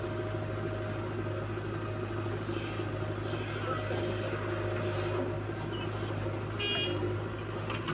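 JCB 3DX backhoe loader's diesel engine running steadily under load while the backhoe digs soil and lifts it into a trolley. A brief high-pitched beep comes near the end.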